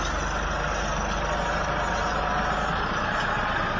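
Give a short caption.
Ford farm tractor's engine running steadily under heavy load as it pulls a loaded trolley, heavy enough to lift the tractor's front wheels.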